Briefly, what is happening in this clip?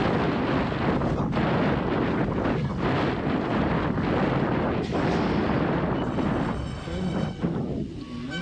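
Wind rushing over a helmet-mounted camera's microphone as a BMX rider rides the track at speed, a loud, steady rushing noise.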